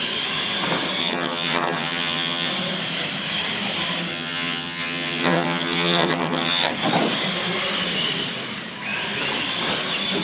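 Electric motors and gear drives of R/C monster trucks whining as they race, the high whine rising and dipping with the throttle over a bed of tyre and drivetrain noise, with a few louder bursts about halfway through.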